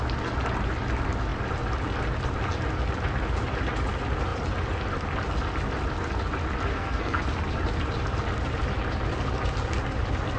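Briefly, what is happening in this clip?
Coconut-milk stew of vegetables and tilapia simmering in a pan on the stove.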